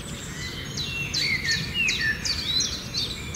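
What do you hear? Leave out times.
Small birds chirping and calling throughout in quick, high, rising and falling notes, over a low steady hum.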